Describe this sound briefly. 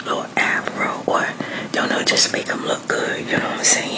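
A woman whispering close to the microphone, with small clicks between the words.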